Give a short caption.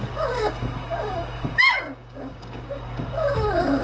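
Young puppies whimpering and squealing.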